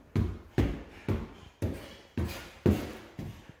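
Footsteps climbing a flight of indoor stairs: a steady run of dull thumps, about two a second.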